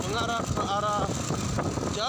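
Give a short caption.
A motorcycle riding along a road in traffic, heard from the rider's seat: a steady rush of wind on the microphone over engine and road noise.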